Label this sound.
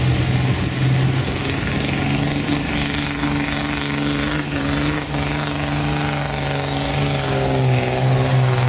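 truck engine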